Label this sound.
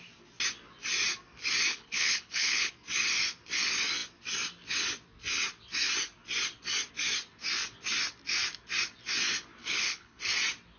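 spray can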